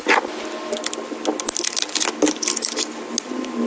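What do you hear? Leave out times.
Cardboard and plastic packaging of an Apple Pencil being handled during unboxing: light clicks, taps and rustles as the box and inner tray are opened and the pencil is taken out.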